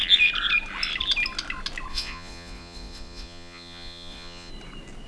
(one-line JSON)
{"title": "Hosmer Grove, Haleakala NP, Maui", "date": "2011-12-02 10:30:00", "description": "Apapane (bird endemic to Hawaii) singing in tops of trees.", "latitude": "20.77", "longitude": "-156.24", "altitude": "2045", "timezone": "Pacific/Honolulu"}